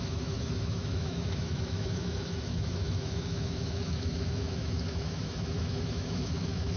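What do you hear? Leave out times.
Chicken fried rice sizzling as it is stir-fried in a hot pan, with a steady hum underneath.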